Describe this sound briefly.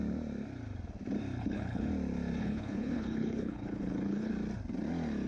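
Enduro dirt bike engine heard from on board while riding a rough trail, its pitch rising and falling constantly with the throttle. There are several short drops where the throttle is rolled off before it pulls again.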